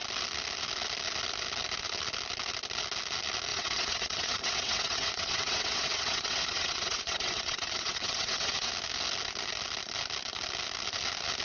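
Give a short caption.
Backyard Painter ground fountain firework spraying sparks with a steady, loud hiss.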